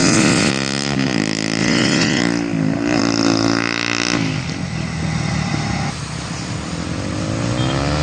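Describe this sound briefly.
TVS Apache RTR 200's single-cylinder engine breathing through a short stainless-steel full-system performance exhaust.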